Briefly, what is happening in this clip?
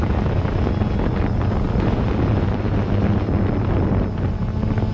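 A motor running steadily with a constant low hum, with wind noise on the microphone.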